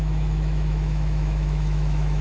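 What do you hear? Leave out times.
Heavy truck's diesel engine heard from inside the cab, pulling uphill with a steady low drone that dips briefly a few times.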